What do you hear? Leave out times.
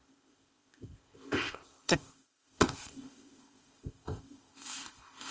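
Handling of a cardboard phone box on a tabletop.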